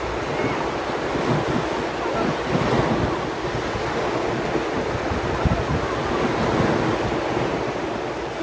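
Sea surf washing onto a sandy beach, a steady rush of waves, with wind buffeting the microphone in uneven low gusts.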